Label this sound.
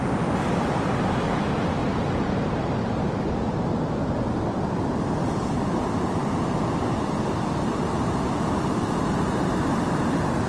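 ocean waves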